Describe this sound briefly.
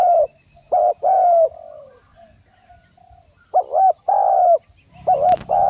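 Spotted dove cooing: short phrases of two or three low coos, repeated over and over with brief pauses between them.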